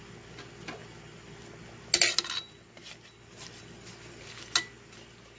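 A metal utensil clinking against a cooking pot while vegetables are stirred in: a quick cluster of knocks about two seconds in and a single sharp, briefly ringing clink near the end.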